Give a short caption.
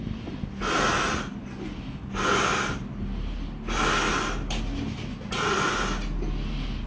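A man inflating a large latex balloon by mouth.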